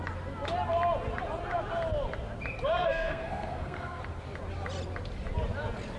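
Rugby players shouting across an open pitch: a string of short, separate calls, the loudest about three seconds in, with scattered light clicks among them.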